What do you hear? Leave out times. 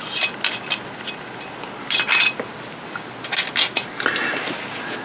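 A metal tool scraping and clinking inside the housing of a Singer 201-2 potted sewing-machine motor, in irregular light clicks and short scrapes, as thick old grease is dug out of it.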